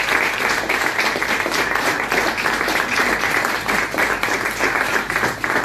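Audience applauding: many hands clapping, steady and dense.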